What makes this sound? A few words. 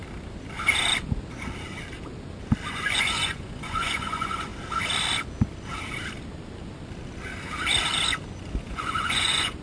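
RC car motor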